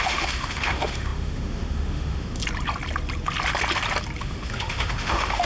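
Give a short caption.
Water splashing and trickling in a shallow stream as a person wades and works in it with his hands.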